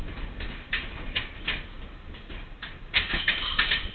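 Irregular metallic clicks and clacks of a slow-moving train's wheels passing over rail joints and switches, with a cluster of quick clacks past the three-second mark.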